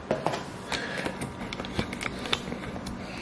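Scattered light clicks and soft rustling of things being handled, with handling noise from a phone held close against cloth.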